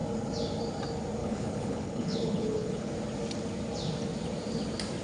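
A bird repeating a short, high, falling chirp, three times about a second and a half apart, over faint outdoor ambience with a steady low hum. One sharp click about five seconds in.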